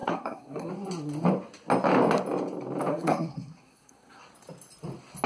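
Small metal vase knocking and scraping across a wooden floor and rug as a rat terrier pushes and paws at it, with a short growl from the dog about half a second in. The knocking pauses briefly after the middle, then picks up again near the end.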